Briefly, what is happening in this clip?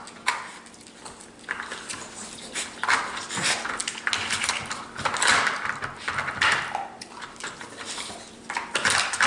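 Plastic dog puzzle toy clacking and rattling irregularly as two bull terriers nose and paw at its sliding covers and lift-out bone pieces.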